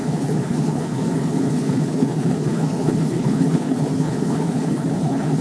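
Steady low rumble of an Airbus A320 in flight, heard inside the cabin: engine and airflow noise.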